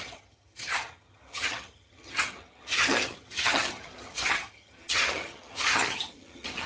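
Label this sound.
footsteps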